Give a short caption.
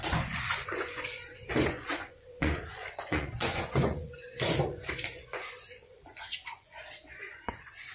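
Squeegee and floor cloth being worked over a wet ceramic-tile floor.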